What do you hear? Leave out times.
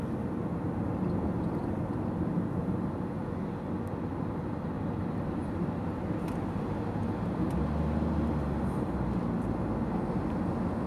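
Steady road and engine noise inside a moving car's cabin: a low, even rumble of tyres on the road and engine hum while driving at speed.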